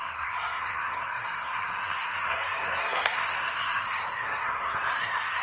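Steady background hiss with a faint high tone running through it, and one small click just before three and a half seconds in.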